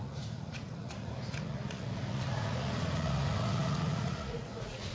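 A low rumble that swells about three seconds in and then fades, with faint small clicks and rustles of a grosgrain ribbon bow being handled and pressed.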